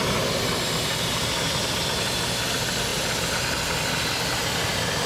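Dry Ice Energy Champ Vario dry ice blaster running: a steady, even hiss of compressed air from the blasting nozzle, unchanging throughout.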